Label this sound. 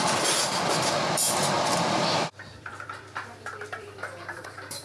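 aluminium foil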